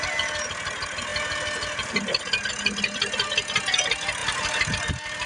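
Massey Ferguson 240 tractor's three-cylinder diesel engine running steadily at low speed, with an even, rapid diesel knock.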